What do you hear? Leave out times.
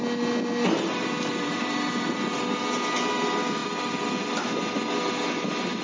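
Plastic injection moulding machine running.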